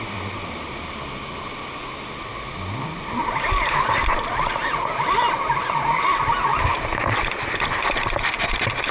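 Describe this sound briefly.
Shark-fishing reel's drag buzzing as a shark runs and takes line, over the wash of surf.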